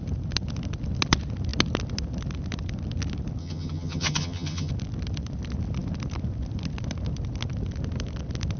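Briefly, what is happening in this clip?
Wood fire crackling: irregular sharp pops and snaps over a steady low rumble.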